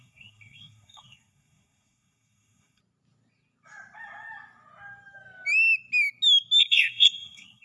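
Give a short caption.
Oriental magpie-robin singing.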